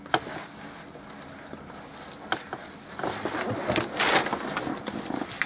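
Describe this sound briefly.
Handling noise from oil-painting work.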